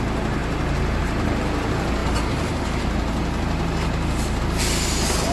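Truck's diesel engine running low and steady as it reverses slowly up to the trailer, then a short hiss of compressed air near the end as the air brakes are applied to stop it.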